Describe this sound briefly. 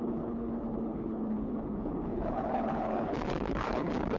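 Steady road and engine noise inside a moving car at highway speed.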